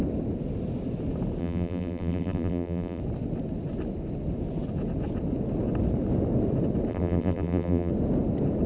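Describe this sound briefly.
ATV being ridden over a snow-covered track: a steady low rumble of engine and wind on a camera mounted on the machine, with a few sharp clicks or knocks scattered through.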